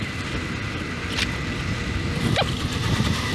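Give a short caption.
BMX bike rolling on an asphalt path: tyre rumble and wind buffeting the microphone.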